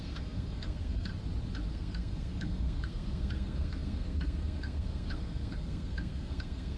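Clock ticking softly and evenly, a little over two ticks a second, over a low room rumble.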